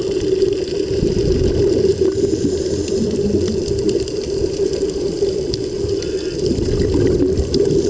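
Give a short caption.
Underwater bubbling and rumbling from air streaming out of helmet-diving helmets, heard through water, over a steady low hum.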